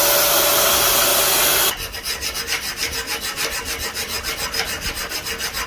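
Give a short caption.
Belt grinder running with a steel knife blade pressed to the abrasive belt, a loud, steady grinding.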